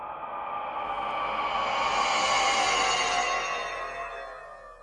Sound effects > Other
Monster Death
This sound has been made by me in Audacity! Use it anywhere you want!
pain, death, creature, whisper, breath, monster